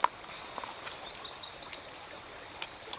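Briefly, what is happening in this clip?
Steady high-pitched insect chorus, with scattered splashes and trickles of water as vegetables are rinsed by hand in a running stream.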